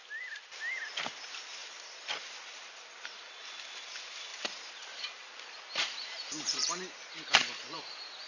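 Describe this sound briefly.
Chopping.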